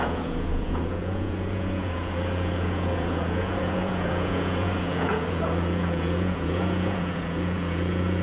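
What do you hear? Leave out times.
Komatsu PC210 excavator's diesel engine running steadily.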